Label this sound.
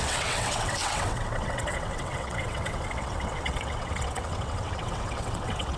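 water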